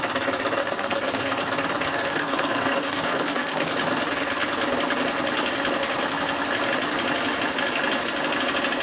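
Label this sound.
solenoid engine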